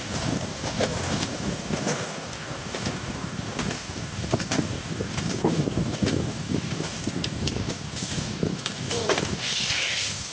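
Skateboard wheels rolling over concrete with wind buffeting the microphone, and sharp clicks over the pavement joints. About nine seconds in, a short cry that drops in pitch and a brief scrape as the rider falls off the skateboard.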